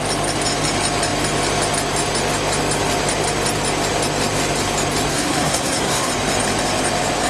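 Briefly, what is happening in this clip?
Aluminium foil doctoring and rewinding machine running steadily: its AC variable-speed drive and rollers give a constant hum and whir as the foil web unwinds, is slit and rewinds onto cores.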